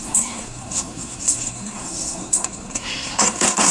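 Scattered light clicks and taps of a spoon against steel kitchen dishes as salt is spooned over mashed boiled potato, ending in a quick flurry of louder taps and rustling near the end.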